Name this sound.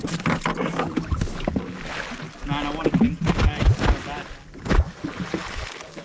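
water lapping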